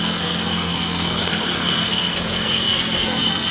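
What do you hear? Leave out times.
Night insects, crickets, chirping in a steady chorus of rapid, even pulses.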